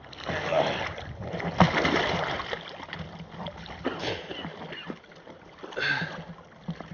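Shallow river water splashing and sloshing in several bursts as a person in a wetsuit crawls through it on hands and knees.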